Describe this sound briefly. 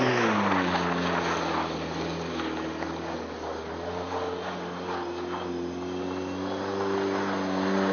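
Lowered Chevrolet S10 pickup's engine revving hard and held at high revs while its bald rear tires spin on light snow, sliding the truck round in doughnuts.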